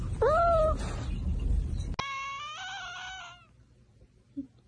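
Two cat meows: a short, rising-then-falling one about half a second in, over a steady low rumble, then a longer, higher-pitched meow lasting about a second and a half that starts just after the rumble cuts off about two seconds in.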